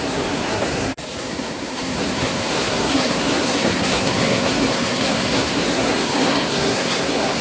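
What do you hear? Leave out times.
Mountain stream running over granite rocks and a small cascade, a steady rush of water.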